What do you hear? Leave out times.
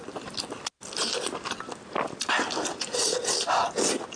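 A person eating close to the microphone: irregular biting and chewing, with sharp mouth clicks and short wet bursts of noise.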